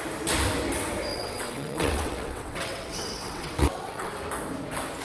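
Table tennis balls clicking off paddles and tables, from this match and other tables in play, in irregular ticks with the sharpest click nearly four seconds in.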